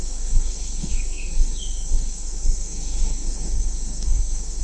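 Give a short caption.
Steady high-pitched insect chorus.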